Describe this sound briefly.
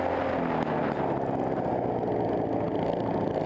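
Racing ride-on lawn mower's engine running hard, heard close up from on board.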